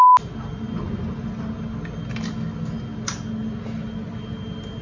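A short, loud, pure test-tone beep on a TV test-card transition, cut off after under half a second. It is followed by a steady low machine hum with a couple of sharp clicks.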